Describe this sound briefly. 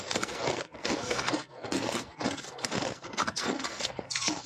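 Slushy ice being chewed close to the microphone: a dense, continuous run of crisp, irregular crunches.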